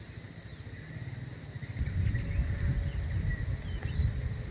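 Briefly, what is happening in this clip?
Outdoor farmland ambience.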